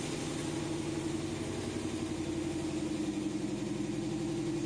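Jeep HEMI V8 idling steadily on its first cold start after a year standing through a rebuild.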